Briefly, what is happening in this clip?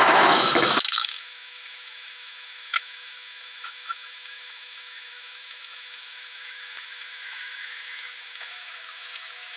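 Hard-boiled eggshells being knocked against a plate, cracked and peeled away.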